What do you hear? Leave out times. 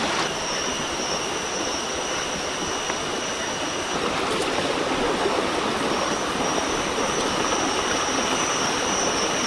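Shallow rocky stream running steadily, an even rush of water.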